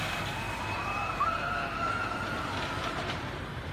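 Bolliger & Mabilard floorless roller coaster train running along its steel track: a steady low roar, with faint drawn-out high wailing tones over it.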